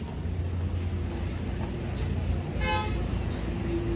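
Steady low rumble of road traffic, with one short vehicle horn toot about three seconds in.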